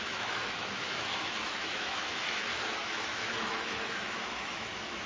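HO-scale Athearn streamlined passenger cars rolling past close by on the track, a steady rattling rumble of the small wheels on the rails.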